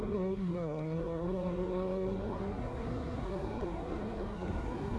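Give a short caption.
Sport motorcycle engine heard from the rider's seat with wind noise.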